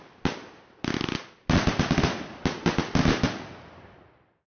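Fireworks crackling: rapid strings of sharp pops come in several bursts, with a single bang about half a second in, and the densest crackle from about two to three and a half seconds in, then an echoing tail that dies away near the end.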